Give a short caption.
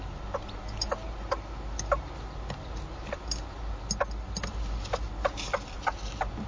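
Serama hen clucking to her chick.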